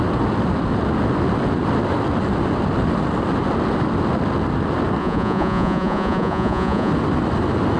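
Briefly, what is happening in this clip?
Steady, loud rush of air and wind buffeting on the microphone of the camera carried aboard a Mini Talon FPV plane in flight.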